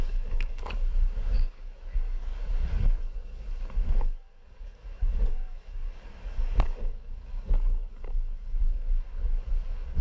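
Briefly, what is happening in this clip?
Rushing river rapids on an inflatable raft, with wind buffeting the camera's microphone into a heavy rumble, and several sharp knocks and bumps scattered through it.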